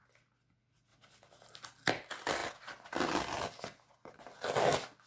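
Cardboard mailer being torn open by hand along its tear-open flap. The first two seconds are quiet; then come several rough tearing strokes over about three seconds, with the loudest rips at the start and near the end.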